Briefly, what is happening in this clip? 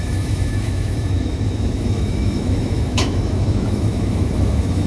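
Loaded freight hopper wagons rolling past on steel wheels with a steady low rumble.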